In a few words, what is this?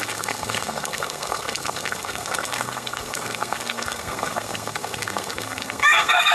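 rooster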